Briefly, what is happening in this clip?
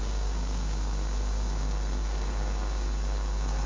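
A steady low hum, unchanging in level, with a few faint steady tones above it.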